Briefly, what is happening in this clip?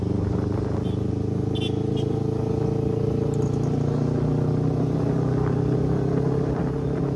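Kawasaki Ninja 300's parallel-twin engine running through a loud exhaust, holding a steady note while being ridden.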